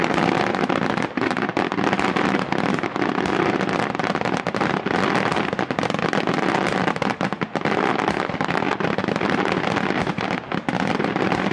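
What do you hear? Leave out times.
Daytime fireworks display: a continuous barrage of aerial shells going off, dense rapid bangs and crackling with no pause.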